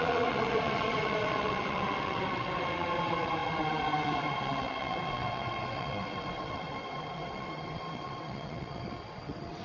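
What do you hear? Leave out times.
A BART Fleet of the Future electric train pulls into the platform.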